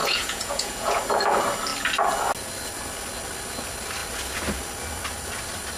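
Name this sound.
slime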